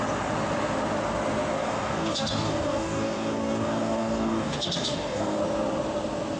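Street ambience: a steady hum of city traffic, with a small bird giving short quick runs of three or four high chirps about every two and a half seconds. A vehicle engine's low hum comes up in the middle and drops away near the end.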